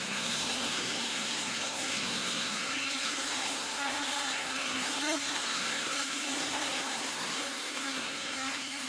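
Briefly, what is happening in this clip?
Several 5th-scale RC off-road trucks' small two-stroke petrol engines running together, each revving up and easing off on its own so that the pitches overlap and cross.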